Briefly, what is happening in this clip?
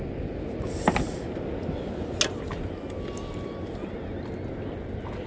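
Steady low rumble of wind and water around a small fishing boat at sea.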